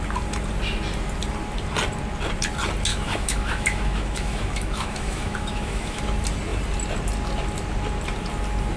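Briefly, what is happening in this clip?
A person chewing a mouthful of pakhala, soaked rice eaten by hand.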